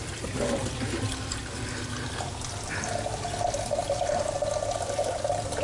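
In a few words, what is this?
water tap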